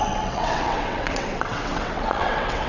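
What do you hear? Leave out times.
Badminton play on a hardwood gym floor: several sharp racket strikes on the shuttlecock and players' shoes squeaking and thudding on the court, with voices in the background.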